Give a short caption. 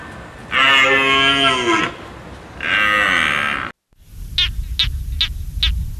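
A run of different animal calls.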